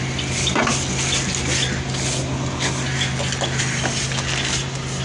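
Cloth being wiped and rubbed over a concrete floor and the edge of a pigeon cage, faint scraping and ticking, with one sharp knock a little under a second in, over a steady low hum.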